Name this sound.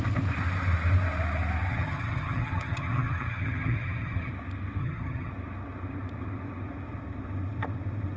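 outboard motor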